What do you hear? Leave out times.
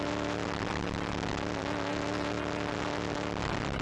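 Group C Ford Falcon's V8 racing engine under hard load, very loud, its pitch rising and falling several times through gear changes and lifts, over heavy wind and road noise at the front bumper.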